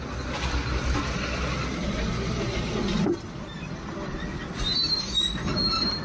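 Spiced puffed rice poured from a stainless steel tin into a paper cone: a dry rushing rattle for about three seconds, ending in one sharp knock of the tin, then quieter rustling with a few faint high squeaks.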